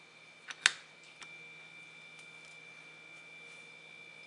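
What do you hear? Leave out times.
Small steel gears clicking against each other and the metal gear housing as they are fitted onto their shafts in an electric drill's gearbox: a run of light metallic clicks.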